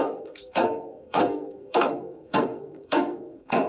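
Hammer striking steel in a steady series of seven blows, about three every two seconds, each followed by a short metallic ring.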